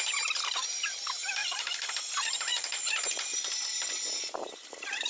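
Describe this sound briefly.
Putty knife scraping against a ceiling as putty is spread.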